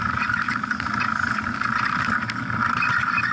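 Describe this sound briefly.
Bicycle riding over paving slabs on knobbly mountain-bike tyres, picked up by a camera mounted on the bike.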